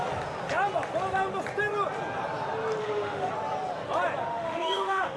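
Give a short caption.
Men's voices calling out excitedly in short, rising and falling shouts over crowd noise after a knockdown in a boxing match.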